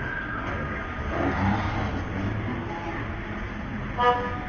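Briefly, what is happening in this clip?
Steady background of street traffic and low voices.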